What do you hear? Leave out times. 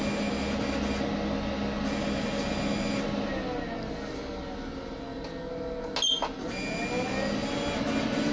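Roland LEC-330 UV printer/cutter running with a steady hum of fans and motors.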